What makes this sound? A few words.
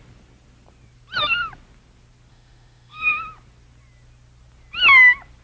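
cat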